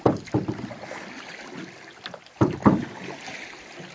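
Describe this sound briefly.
Canoe paddling: paddle strokes dipping and splashing in the water, with a few sharp knocks.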